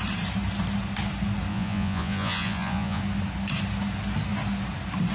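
A metal spoon stirring raw chicken pieces through thick masala in a steel pot, scraping and clinking against the pot's sides, with a few sharp clinks, the loudest a little before three and a half seconds in. A steady low hum runs underneath.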